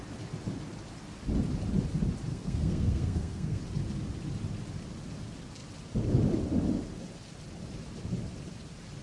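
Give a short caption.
Steady jungle rain with thunder rumbling several times.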